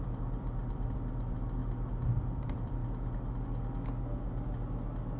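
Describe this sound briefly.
Computer keyboard keys clicking in irregular runs over a steady low hum.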